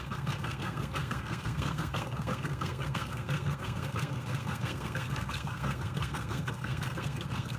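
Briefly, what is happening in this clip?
Mid-1990s Whirlpool 7LSR8244FQ1 top-load washer agitating: a steady hum from the motor and transmission, with water and clothes churning around the agitator.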